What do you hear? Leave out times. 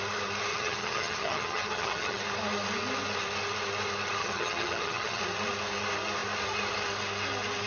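Small personal bullet blender running steadily at a constant pitch, puréeing strawberries with sugar into a smooth red juice base.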